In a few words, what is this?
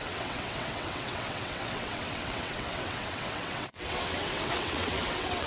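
rushing noise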